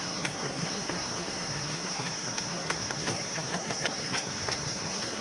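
Steady rush of a stream flowing over stones, with a constant high-pitched hiss above it and scattered light clicks.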